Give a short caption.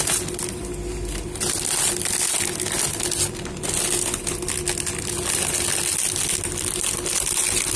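Thin clear plastic bags crinkling in irregular stop-start bursts as food items are packed into them by hand.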